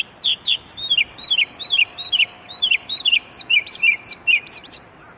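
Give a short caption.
Northern mockingbird singing close by: a long run of varied phrases, each repeated several times in quick succession before switching to a new one. The phrases include falling whistles, rising notes, rapid buzzy trills and upswept chirps.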